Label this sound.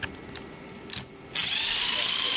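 power screwdriver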